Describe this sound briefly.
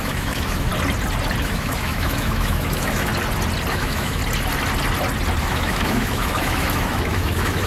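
Water splashing and lapping against the hull of a 14-foot jon boat: a steady rushing with a constant low rumble underneath.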